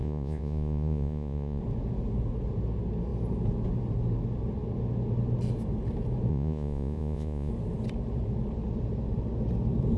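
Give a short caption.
Road and engine noise of a moving car heard from inside the cabin: a steady low rumble, with a few faint ticks.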